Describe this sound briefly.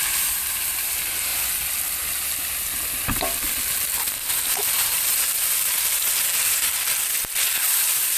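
Whole fish frying in oil in a metal wok, sizzling steadily, with a metal ladle clicking and scraping against the wok now and then.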